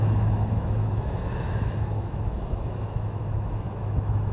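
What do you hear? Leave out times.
Twin Pratt & Whitney PT6A-60A turboprops of a Beechcraft King Air 350ER at takeoff power: a steady low propeller drone under a higher turbine whine.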